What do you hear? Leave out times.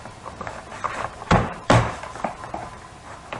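Stiff leather saddle pieces shifted, rustling and sliding on a wooden workbench.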